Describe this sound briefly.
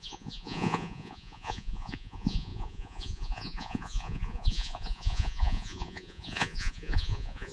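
Brown bear eating apples, many sharp crunches as it bites and chews the fruit.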